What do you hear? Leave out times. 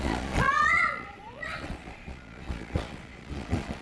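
Children playing: high-pitched young voices shouting and squealing in short outbursts over a continual clatter of knocks and thumps.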